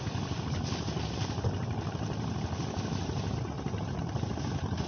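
Fishing boat's engine running steadily with a low hum.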